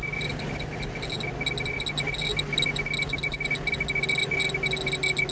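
Handheld radiation dosimeter beeping rapidly and unevenly, a sign of the high radiation level it is measuring, over the steady low drone of a car driving.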